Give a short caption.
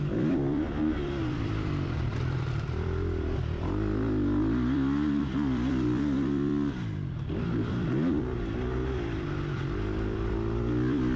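GasGas 350 MCF four-stroke single-cylinder motocross engine, heard from on board the bike, revving up and dropping back again and again as the rider works the throttle around the track.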